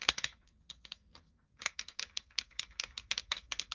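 Rapid, irregular clicking and tapping from a white Posca paint pen being worked to flick white paint splatters onto a card, with a short pause about a second in.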